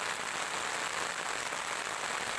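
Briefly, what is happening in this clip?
Steady rain falling on leafy plants and fields: an even, unbroken hiss.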